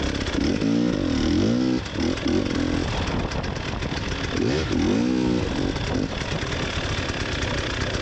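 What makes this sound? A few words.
motorcycle engine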